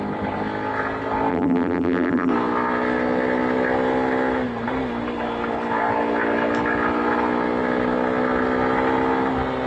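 Honda X-Blade's 160cc single-cylinder engine running steadily as the motorcycle rides along. It gets louder about one and a half seconds in, with a brief dip in pitch near the middle.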